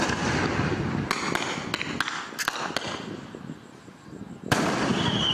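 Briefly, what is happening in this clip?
Aerial fireworks going off.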